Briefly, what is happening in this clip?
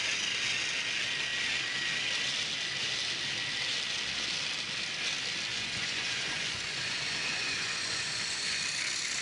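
Battery-powered plastic toy trains running on plastic track: a steady high motor whir with the rattle of small wheels and wagons.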